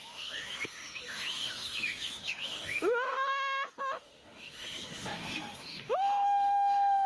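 A large troop of Japanese macaques calling at once: many short, high chirps and squeals overlapping, with a long drawn-out pitched call about halfway and another long, steady call near the end.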